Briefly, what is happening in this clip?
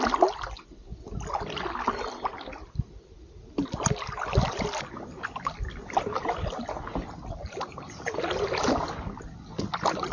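Kayak paddle strokes.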